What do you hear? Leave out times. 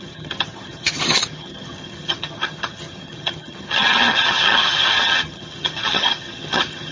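Hallicrafters S-120 shortwave receiver being tuned across the band: faint static with scattered crackles and clicks.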